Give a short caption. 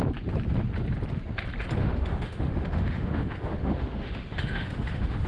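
Mountain bike descending a rough enduro trail.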